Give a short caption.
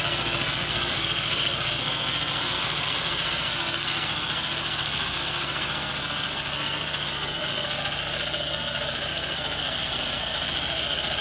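An engine runs steadily.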